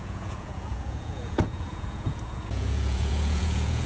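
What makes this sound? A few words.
car door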